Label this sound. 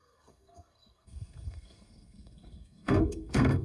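can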